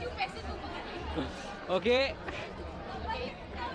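Several people talking over one another in lively chatter, with a sharp burst of laughter or exclamation about two seconds in. A low regular beat, about two a second, runs underneath.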